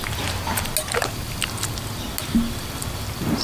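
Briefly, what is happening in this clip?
Metal spoon scooping through soup in a bowl: a few light clicks and wet squishes of broth.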